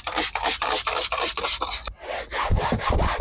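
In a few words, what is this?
scrub pad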